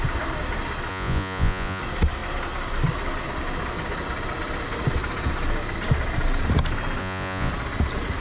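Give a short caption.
Honda motorcycle engine idling steadily.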